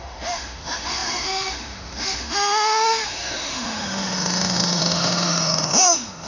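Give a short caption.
Small nitro engine of a 1/8-scale Hobao Hyper 8 buggy revving up and down in quick bursts as the car drives, its pitch rising and falling.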